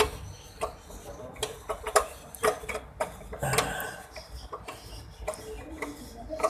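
Irregular metallic clicks and ticks as an M5 tap, held in a drill press chuck and turned by hand, is worked in the threaded hole of an aluminium reel frame and raised back out.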